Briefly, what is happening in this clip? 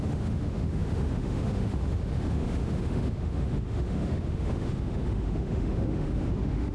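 Heavy wind rumble buffeting a GoPro mounted on a McLaren 12C at track speed.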